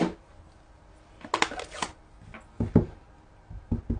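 Sharp plastic clicks of an ink pad case being handled and opened, then a few dull taps near the end as a clear acrylic stamp block is pressed onto the ink pad to ink the stamp.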